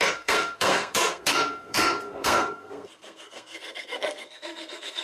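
A steel club hammer knocks a glued wooden dowel down into its hole in plywood: about eight sharp strikes over the first two and a half seconds, some with a short ring. Then a fine-toothed handsaw rasps back and forth with quick strokes, cutting the protruding dowel off flush.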